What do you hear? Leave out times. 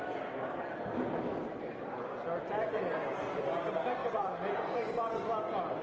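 Several people shouting and talking at once, with no clear words, in a gymnasium hall: coaches and spectators calling out during a grappling match.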